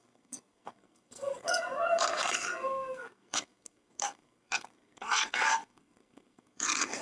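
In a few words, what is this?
rooster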